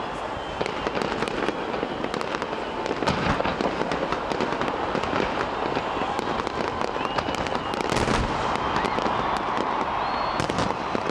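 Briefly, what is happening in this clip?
An aerial fireworks display with shells bursting one after another in many sharp bangs and crackles. Several louder bangs stand out at intervals.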